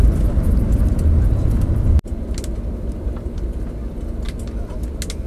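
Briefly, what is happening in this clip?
Loud low rumble inside the cabin of an Airbus A321neo rolling out along the runway after touchdown, with its ground spoilers raised.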